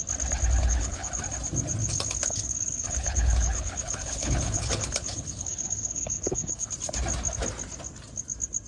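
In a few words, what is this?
pigeon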